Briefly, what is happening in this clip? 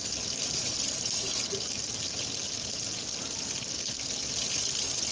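Water pouring into the tub of a top-loading washing machine as it fills, a steady rushing hiss.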